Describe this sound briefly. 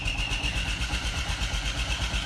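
Cold start of a 1986 Freightliner's 400 hp Big Cam Cummins inline-six diesel.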